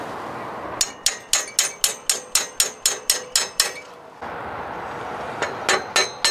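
Hammer tapping steel on steel, driving a cross pin into a Hi-Lift jack's running gear: a steady run of sharp, ringing strikes, about four a second, for about three seconds. After a pause of about two seconds a second run of strikes starts near the end.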